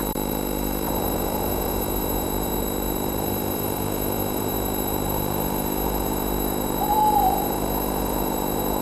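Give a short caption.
Steady hum and hiss.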